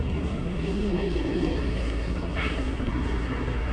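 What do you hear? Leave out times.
Small boat's outboard motor running steadily at cruising speed.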